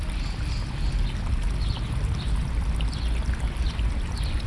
Norway, Oslo, Botanisk hage, water, The University Botanical Garden at Tøyen in Oslo is Norways oldest botanical garden, established in 1814. It is administrated by the University of Oslo.
The University of Oslos oldest building, the Tøyen Manor which was given as a gift in 1812, is located in the garden. The garden originally covered 75,000 square metres, but has since doubled in size. The collection includes roughly 35,000 plants of about 7500 unique species., binaural